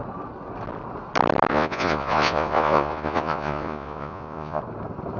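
Vehicle collision picked up by a dash cam inside the car: a sudden burst of loud crunching impacts and cracks about one and a half seconds in, lasting about two seconds, over steady road noise.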